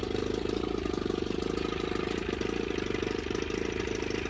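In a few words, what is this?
outboard motor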